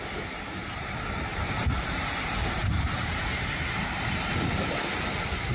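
Ocean surf washing in, with a hiss that swells about two seconds in and eases near the end. Wind buffets the microphone throughout.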